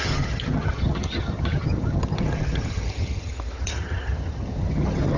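Steady low rumble of wind on the microphone over faint outdoor stadium ambience, with one sharp click about three and a half seconds in.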